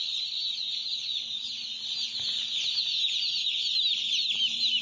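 A large flock of young chicks peeping together, a dense unbroken chorus of many overlapping high chirps, with a faint steady low hum underneath.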